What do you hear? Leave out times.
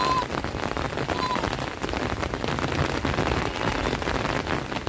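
Steady rain falling on the ground and vegetation.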